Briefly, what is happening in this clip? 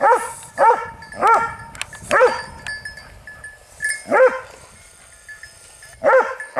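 Hunting dog barking at bay in runs of several quick barks with short breaks between, holding a wild boar up at the foot of a tree.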